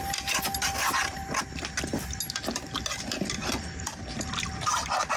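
Cooking utensils knocking and scraping against a pot in a run of irregular clicks, with a thin steady high tone running underneath.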